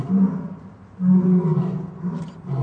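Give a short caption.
Adult lions roaring.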